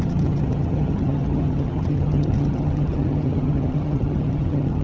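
Steady low rumble of a car's engine and tyres, heard from inside the cabin, as it drives on winter tyres over a snow-packed highway.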